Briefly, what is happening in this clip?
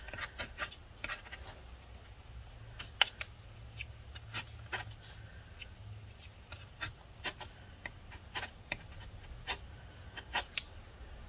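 A thin flat metal spatula scraping leftover battery adhesive off the inside of a MacBook Pro case.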